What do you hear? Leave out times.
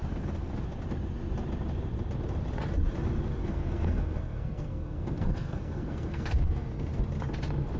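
Motorhome heard from inside its cab while driving slowly: a steady low engine and road rumble. Several sharp knocks and rattles come as it rolls over the brick-paved street.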